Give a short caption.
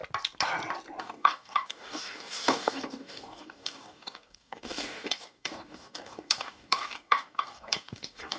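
Close-up eating sounds: a man chewing mouthfuls of braised tofu and rice, with a wooden spoon scraping and knocking against the bowl in irregular clicks.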